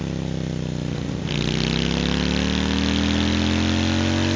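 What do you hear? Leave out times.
Harley-Davidson motorcycle V-twin engine under way.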